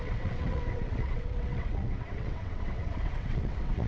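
Open safari jeep driving along a dirt forest track: a steady low rumble of engine and tyres. A faint steady whine runs over it and fades out about halfway through.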